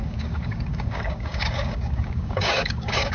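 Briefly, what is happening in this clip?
A person eating.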